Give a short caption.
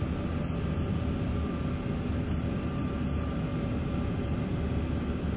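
Steady roar of a jet airliner's engines and rushing air heard inside the passenger cabin on the approach to landing, with a few steady whining tones above the low rumble.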